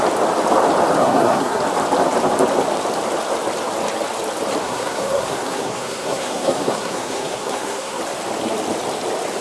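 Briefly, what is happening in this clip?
Steady rain falling in a thunderstorm.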